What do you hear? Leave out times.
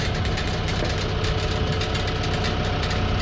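TYM 754 tractor's diesel engine running while its front-loader grapple lifts and carries a large log; the engine note and level shift abruptly several times.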